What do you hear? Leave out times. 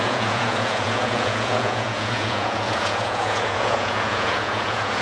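Racing trucks' diesel engines running at speed: a steady, dense drone with a low engine hum underneath.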